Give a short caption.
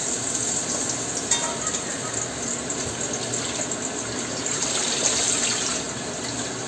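Chopped garlic and ginger sizzling steadily as they pan-fry in a wok.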